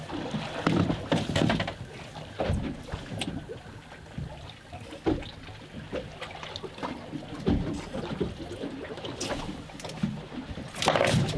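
Wind on the microphone and water moving against a small boat's hull, with irregular knocks and thumps as a fish and rod are handled on deck, and a louder burst of noise about ten and a half seconds in.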